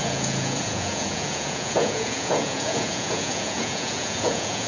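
Heavy rain pouring steadily on a street, an even rushing hiss, with a few short knocks now and then.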